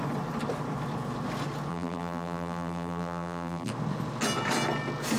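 Rail car running steadily along the track, with a quick series of four loud, ringing metallic strikes about four to five seconds in.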